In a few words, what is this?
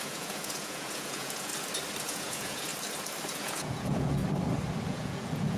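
rain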